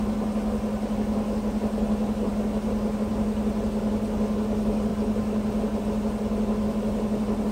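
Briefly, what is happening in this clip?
Steady low hum with a faint even hiss under it, unchanging throughout; no distinct events.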